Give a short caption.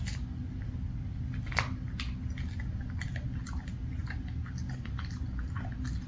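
Dog gnawing on a hard chew treat: irregular sharp crunches and clicks of teeth on the chew.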